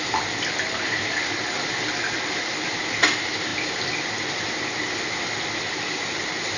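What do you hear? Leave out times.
Tomato sauce frying in a pan under a heap of spaghetti, a steady sizzling hiss.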